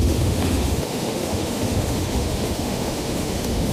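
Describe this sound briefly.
Steady rain falling, a soft even hiss from the war drama's night-scene soundtrack.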